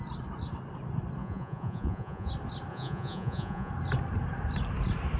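A songbird singing runs of short, falling chirps, about four a second, over a steady low rumble that grows a little louder near the end.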